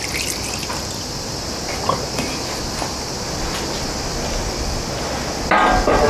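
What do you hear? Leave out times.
Dark liquid coating dripping and trickling off freshly dipped forged hoe blades into the dipping tank, with a few small plinks over a steady hiss.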